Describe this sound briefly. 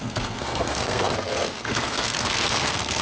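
Clear plastic bag wrapped around a boxed solar inverter crinkling and rustling as the unit is handled and tilted in its cardboard box.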